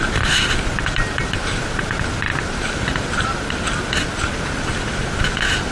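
Irregular clicks, taps and scuffs of a body-worn camera and gear jostling as a hiker walks a dirt trail, over a faint steady high-pitched whine.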